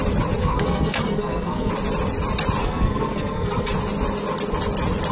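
Steady mechanical hum and noise, with a few light clicks of a metal spoon against a china bowl.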